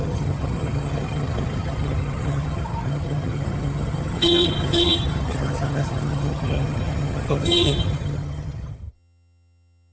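Street traffic noise, with a vehicle horn tooting twice in quick succession about halfway through and once more a few seconds later; the sound then fades out to silence near the end.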